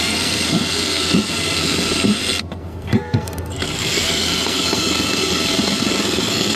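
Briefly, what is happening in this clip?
Cordless drill with a twist bit boring into a narrowboat's steel roof.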